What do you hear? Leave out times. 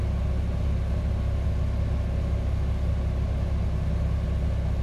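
Volvo B10TL double-decker bus's diesel engine idling steadily while the bus stands still, a deep even rumble heard from inside the passenger cabin.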